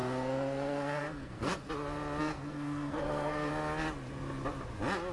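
Yamaha XJ6 600 cc inline-four engine running under way at steady revs, heard from the rider's seat. Its note briefly drops and sweeps back up about one and a half seconds in and again near the end.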